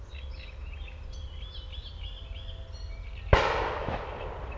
Leisure park and nature reserve, Great reed warbler and shots from the nearby shooting range, distant churchbells
(Sony PCM D50, DPA4060)
Siemianowice Śląskie, Poland, May 2019